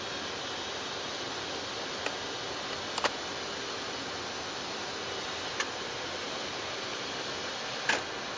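Steady rushing cabin noise of a Boeing 737 MAX flight deck on final approach, airflow and air conditioning, with a few short clicks, the loudest near the end.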